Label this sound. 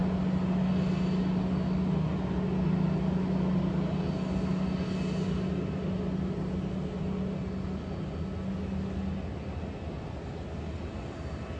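jet airliner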